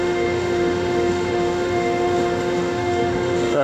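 McCormick XTX diesel tractor running steadily under load while pulling a disc harrow, heard from inside the cab as an even drone with a clear steady tone.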